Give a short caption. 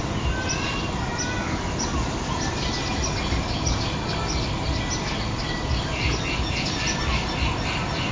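Wild birds calling in the trees.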